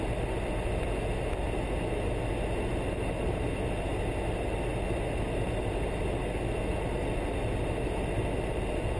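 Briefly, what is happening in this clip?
Cabin noise of an AS365 N3 Dauphin helicopter in flight: the steady drone of the main rotor and twin turboshaft engines, with a faint high whine over it. The sound is loud and holds constant throughout.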